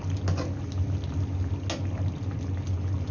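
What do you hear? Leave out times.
Chicken caldereta simmering and bubbling in a nonstick pan over a steady low hum.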